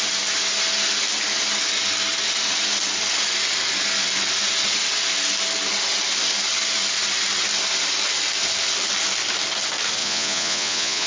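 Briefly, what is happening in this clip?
Vacuum cleaner running steadily: a motor whine over a broad rush of suction.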